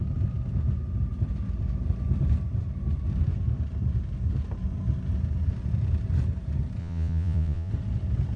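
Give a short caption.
Airliner cabin noise heard from a window seat over the wing: a steady jet-engine whine over a deep rumble.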